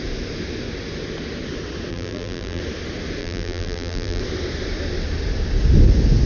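Wind buffeting the microphone as a low rumble over a steady rush of water pouring through the dam spillway gates. The wind swells toward the end, with the strongest gust near the end.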